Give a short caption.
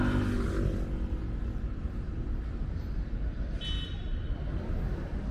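City road traffic: cars driving past with a steady low rumble.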